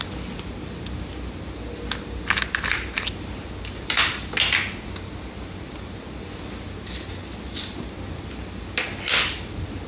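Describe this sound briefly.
Small plastic containers handled and opened by hand: a slime tub and the screw caps of a twin-cup plastic case, giving scattered sharp clicks and knocks.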